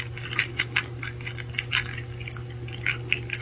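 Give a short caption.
Two cats crunching dry kibble from a tray: rapid small clicks and crunches of chewing.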